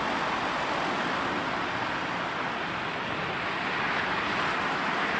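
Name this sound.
traffic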